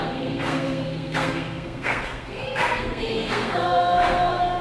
neoscenes: baptismal singing at the YMCA
30 September 2007, ~13:00